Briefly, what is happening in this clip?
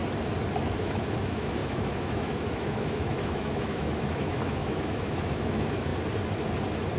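Small waterfall pouring into a pool: a steady rush of falling water.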